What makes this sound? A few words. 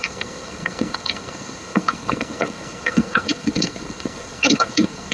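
model railroad track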